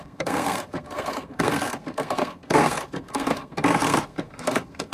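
Sailing winch cranked by hand with a winch handle, clicking and grinding in a repeated rhythm of about two strokes a second as the line is hauled in to fold the trimaran's float in under the main hull, with a faint squeak in some strokes.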